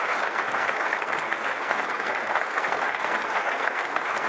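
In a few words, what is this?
audience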